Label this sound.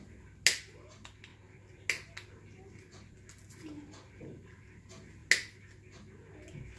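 pliers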